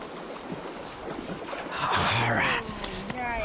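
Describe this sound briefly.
River water lapping and splashing around a wading angler while a hooked sockeye salmon is played in, with wind on the microphone. Scattered knocks and taps run throughout.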